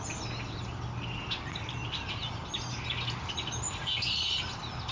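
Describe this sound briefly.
A flock of small birds chirping and singing together, a busy run of short chirps and gliding whistles that comes in clusters, over a faint steady low hum.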